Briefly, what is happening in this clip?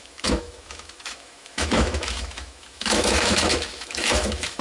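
Kitchen knife cutting a head of red cabbage into quarters on a plastic cutting board: a long run of crisp, irregular crunches and cracks, in clusters with short pauses between cuts.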